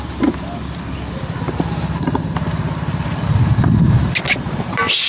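Short, harsh squeals of young long-tailed macaques: two quick cries and then a longer, louder one in the last two seconds. A steady low hum, like an idling engine, runs underneath.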